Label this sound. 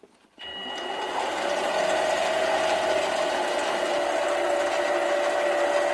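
lathe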